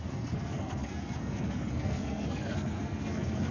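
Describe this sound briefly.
Inside a moving intercity coach at the driver's seat: the bus's engine drone and road noise at cruising speed, loud and steady.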